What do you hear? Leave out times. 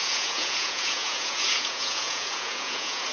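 Water spraying from a hose onto a lying elephant's wet hide: a steady hiss of spray with light splashing.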